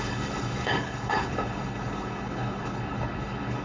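Stainless steel frying pan knocking against a glass bowl as fried mushrooms are tipped and scraped out of it: three sharp clinks, two close together about a second in and one near the end, over a low steady hum.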